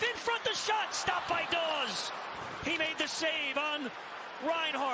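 Ice hockey broadcast audio: a commentator's voice over steady arena crowd noise, with several sharp clacks of sticks and puck during play.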